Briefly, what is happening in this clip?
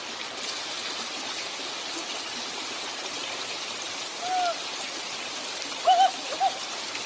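Shallow stream running over rocks in small cascades, a steady rushing hiss.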